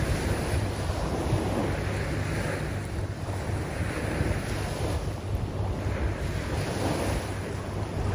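Small sea waves breaking and washing up a shell-and-seaweed beach, their hiss swelling and fading several times, over a steady rumble of wind on the microphone.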